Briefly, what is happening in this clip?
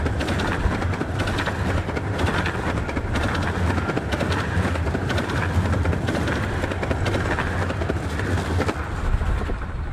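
A one-third-scale, 15-inch-gauge Romney, Hythe & Dymchurch Railway steam locomotive and its train running past at speed, with a rapid clatter of wheels over the track.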